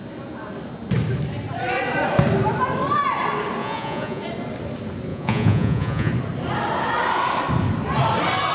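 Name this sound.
volleyball game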